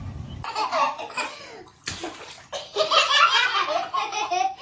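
A baby laughing in bursts in a bathtub, busiest in the second half, with a short break about two seconds in. A fraction of a second of low outdoor rumble cuts off at the start.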